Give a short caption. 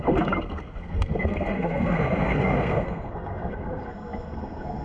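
Scuba diver's regulator breathing heard underwater through a waterproof camera housing: bubbling and gurgling water noise.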